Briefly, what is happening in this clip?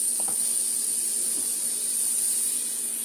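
Butter and oil sizzling in a hot skillet as the pan comes up to frying heat, a steady high hiss.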